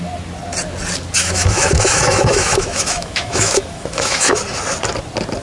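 Handling noise on a rod-mounted action camera: a run of knocks, bumps and scrapes as the rod is moved. It is loudest from about one and a half to four and a half seconds in and sparse after that.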